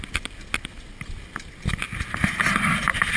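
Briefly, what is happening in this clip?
Trotter pulling a sulky at a trot on a gravel road.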